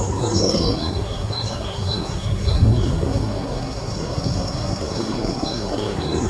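Small songbirds singing: a high, falling three-note phrase near the start and again near the end, with a thin trill in the middle, over a steady low rumble.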